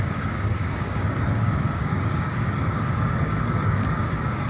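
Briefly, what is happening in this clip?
Car interior noise while driving: a steady low drone of engine and tyres heard from inside the cabin.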